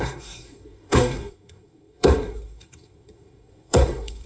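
A cleaver chopping black-boned (silkie) chicken into small pieces on a chopping board. There are three sharp chops a second or more apart, each dying away quickly.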